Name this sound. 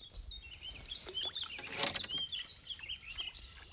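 fish splash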